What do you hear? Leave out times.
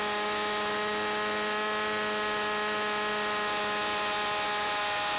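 Small model-aircraft engine running at a steady high-pitched drone, picked up by a camera mounted on board the model in flight.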